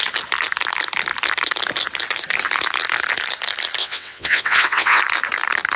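Aerosol primer spray can being shaken, its mixing ball rattling rapidly. There is a short break about four seconds in, then more shaking that stops near the end.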